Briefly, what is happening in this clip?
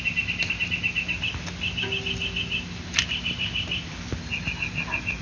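Crickets chirping in short groups of rapid pulses, repeating, with a fainter fast high ticking from another insect running underneath.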